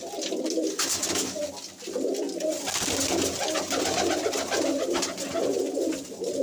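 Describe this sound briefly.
Many domestic pigeons cooing, their coos overlapping.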